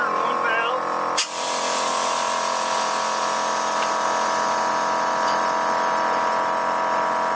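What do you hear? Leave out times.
Small electric air compressor of a trailer air-ride suspension running with a steady hum while the front lift axle is raised.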